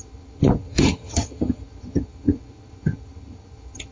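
A metal pry tool prying the plastic speaker-assembly cover of a Samsung Galaxy A11 loose, giving a string of sharp clicks and taps. The loudest two come about half a second in, and fainter ones follow through the rest.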